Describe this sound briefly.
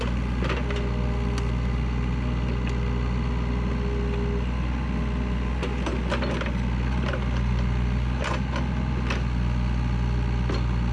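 Yanmar mini excavator's diesel engine running steadily, with a whine that comes and goes. Scattered clicks and knocks come from the bucket digging in soil and roots around a stump.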